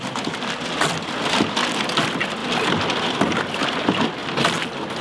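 Thin skim ice on the water breaking against a boat's hull and a paddle: a dense, continuous crackling made of many small sharp clicks.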